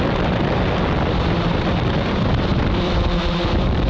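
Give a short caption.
A hexacopter's electric motors and propellers droning steadily, a dense buzz with a faint hum whose pitch shifts a little as the craft manoeuvres, mixed with wind noise on the microphone.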